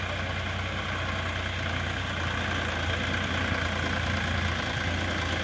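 Diesel farm tractor engine running steadily as it hauls a trailer loaded with soil, growing slowly louder as it approaches.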